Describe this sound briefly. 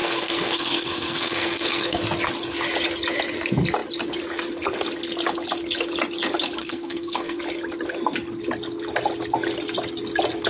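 Chicken broth poured from a carton into a hot stainless pot of sautéed chicken.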